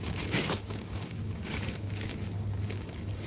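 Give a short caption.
Plastic bags of frozen vegetables crinkling and crackling in a series of short rustles.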